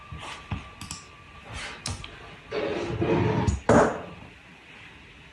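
Online spinning name wheel clicking faintly as it turns, a few scattered ticks, then one sharp click about three and a half seconds in as the wheel comes to rest.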